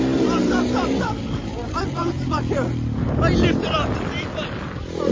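Dirt bike engine revving up and down as it is ridden, its pitch wavering; the engine note drops back about a second in and picks up strongly again near the end.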